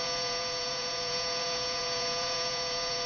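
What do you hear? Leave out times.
High-speed electric motor on a test rig spinning steadily at about 30,000 rpm: a steady high whine made of several pitches over an airy hiss, holding the same speed throughout.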